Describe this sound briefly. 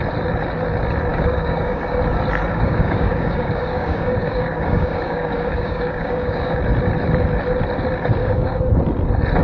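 Bicycle riding noise picked up by a handlebar-mounted camera: steady tyre and road noise on city pavement, with a steady whine underneath.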